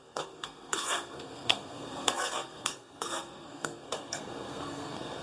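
Perforated steel spoon scraping and clinking against the inside of a metal kadai, about a dozen strokes, as a thick onion-tomato masala is stirred while it fries, over a steady sizzle. The stirring stops about four seconds in, leaving the sizzle.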